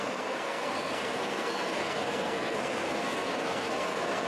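Steady noise of a busy city street, traffic and crowds heard from an open-top bus, with no single event standing out. It grows slowly louder.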